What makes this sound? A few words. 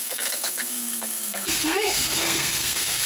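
frying pan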